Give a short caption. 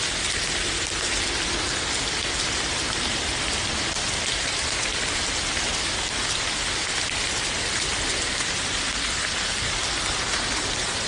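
Steady rain falling, an even hiss with a handful of sharp, louder drop ticks scattered through it.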